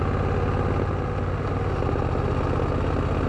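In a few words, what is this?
motorcycle engine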